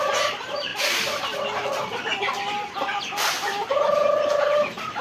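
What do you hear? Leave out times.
A flock of native chickens clucking continuously, with several runs of quick repeated hen calls.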